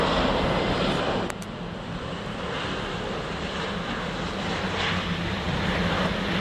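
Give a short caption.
Airbus A350's Rolls-Royce Trent XWB jet engines as the airliner comes in low to land.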